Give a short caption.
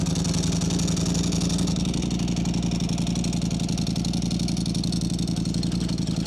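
Ducati 1103 cc V4 superbike engine idling just after being started.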